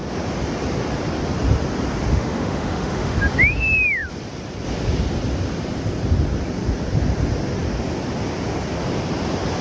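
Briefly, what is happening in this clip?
Wind buffeting the microphone over the steady wash of ocean surf.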